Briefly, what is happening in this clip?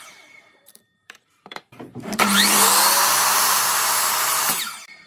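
Sliding miter saw cutting small wooden blocks.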